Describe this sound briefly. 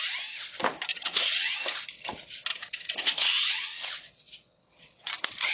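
Small cordless electric screwdriver whirring in several short runs as it backs out Torx screws from a plastic headlight housing.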